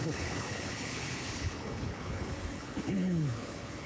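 Steady city-street background noise while walking outdoors, with a short burst of voice right at the start and a brief falling vocal sound about three seconds in.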